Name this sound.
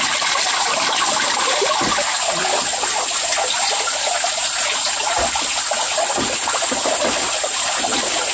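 running water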